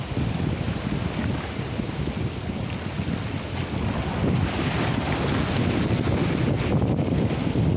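Wind buffeting the microphone over small waves washing and breaking against a rocky shore. The surf grows a little louder about halfway through.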